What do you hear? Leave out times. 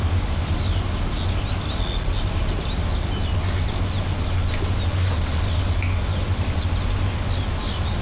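A steady low rumble with many small birds chirping and ticking high and thin over it, the ticks repeating throughout.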